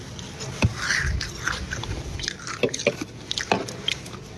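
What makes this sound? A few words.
spoon scraping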